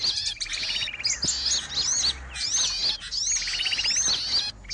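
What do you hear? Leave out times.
Bird-lure recording of a noisy flock of small songbirds.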